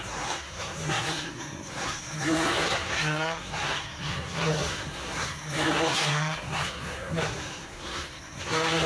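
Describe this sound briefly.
Goosky S2 mini RC helicopter flying: a steady electric motor hum and high whine.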